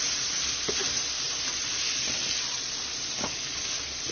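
Chicken pieces sizzling in a hot deep pan with tomato sauce and paprika, a steady hiss, with a few light knocks of the utensil against the pan as they are stirred.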